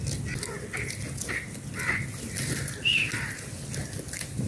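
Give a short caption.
Goats biting off and chewing grass close by, an irregular run of faint crisp clicks and tearing rips. Brief bird calls come through a few times.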